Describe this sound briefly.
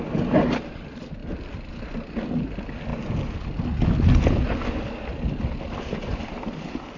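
Mountain bike ridden over a dry trail: tyres crunching on fallen bamboo leaves and dirt, with wind rushing over the microphone and louder knocks several times as the bike rolls over rocks.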